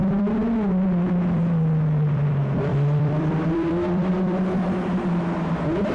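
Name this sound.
car engine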